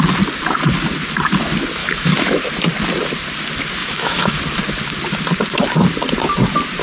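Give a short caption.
Donkeys biting and chewing watermelon close by, a steady run of irregular wet crunches and snaps as the rind breaks.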